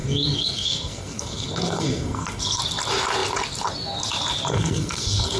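A dog eating porridge from a metal bucket: faint chewing with soft clicks, busiest through the middle.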